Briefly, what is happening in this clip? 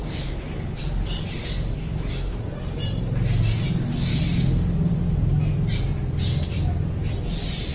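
Head massage.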